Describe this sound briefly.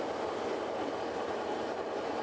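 Loud, steady running noise inside a diesel locomotive's cab while it is under way.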